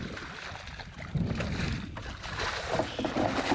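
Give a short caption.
Hooked redfish (red drum) thrashing and splashing at the water's surface.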